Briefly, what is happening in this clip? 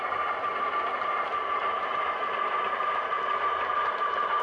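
HO scale model diesel locomotive running along the yard track with a cut of freight cars: a steady hum with a high whine that grows slowly louder as it approaches.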